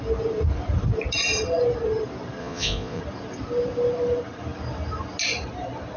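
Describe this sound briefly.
A metal spoon clinking and scraping against a ceramic plate while eating.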